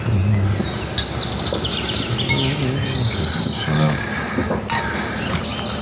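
Songbirds singing faintly, with many short repeated chirps and trills. A single sharp clink, a spoon against a soup plate, about four and a half seconds in.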